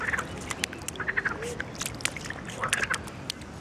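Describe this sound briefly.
A Shetland sheepdog wading and splashing in shallow lake water.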